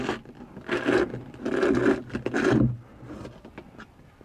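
Industrial-strength Velcro tearing apart as a Luon-wrapped trim panel is pulled loose, in four rough ripping pulls over the first three seconds, the last one the loudest.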